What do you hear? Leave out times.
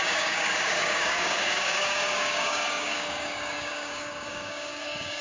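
Radio-controlled scale model helicopter flying overhead: a steady rotor and motor whine with a held tone.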